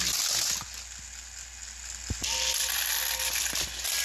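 Battery-powered plastic toy train engines rattling and clattering, with a sharp knock a little over two seconds in.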